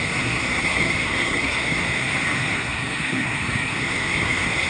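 Steady rush of air streaming past a glider's cockpit and canopy in flight, an even hiss with no engine.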